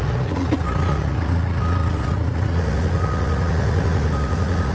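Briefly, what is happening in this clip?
Case backhoe loader's diesel engine running steadily under load while its front bucket works snow.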